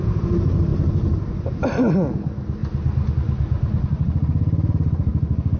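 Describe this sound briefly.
Motorcycle engine running under way at riding speed, its exhaust pulses steady and fast.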